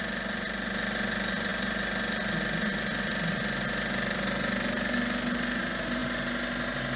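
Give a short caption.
Historic FC1 cinema projector mechanism running on a test run, its motor, belt drive and shutter turning with a steady mechanical whir.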